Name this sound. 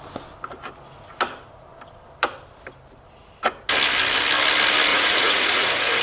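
cordless ratchet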